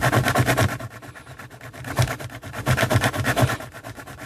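Small screwdriver tip scraping rapidly back and forth over a scratch-off security-code label on a cardboard box, many strokes a second. The scraping eases for about a second after the first second, then picks up again.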